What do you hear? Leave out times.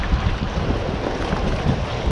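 Strong wind buffeting the microphone, a steady low rumble, over choppy water.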